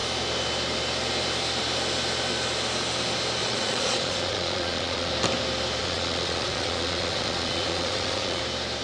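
Table saw running while a thin hardwood runner strip is ripped, a steady whir with one brief click partway through. Near the end the sound fades away as the saw winds down.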